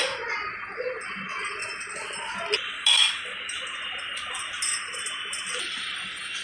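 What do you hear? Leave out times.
Four sharp clicks.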